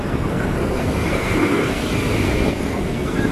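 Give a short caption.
Steady wash of surf breaking along the shoreline, with wind noise on the microphone and scattered voices of people on the beach.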